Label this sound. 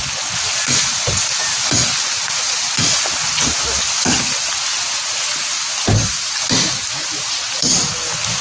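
chainsaw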